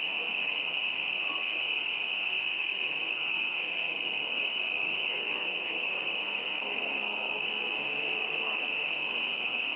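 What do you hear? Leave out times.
Insects at night keeping up one continuous high-pitched trill, steady and unbroken.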